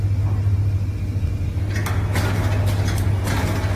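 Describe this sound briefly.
Cigarette box cellophane wrapping machine running.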